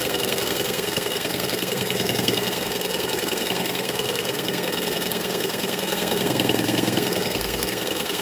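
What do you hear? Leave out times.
Industrial straight-stitch sewing machine running steadily, stitching a safety seam through EVA foam and lining fabric.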